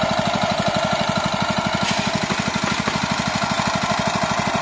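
Small engine of a portable water pump idling steadily, an even chugging beat of about a dozen pulses a second.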